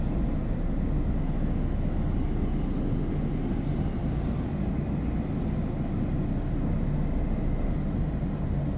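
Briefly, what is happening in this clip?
Steady low rumble of a WMATA Metrorail 3000-series railcar running between stations, heard from inside the car.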